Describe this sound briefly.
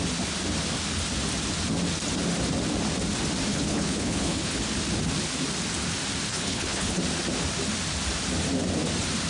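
Steady rain falling on trees and ground, with thunder rolling again and again, each long low rumble swelling and fading.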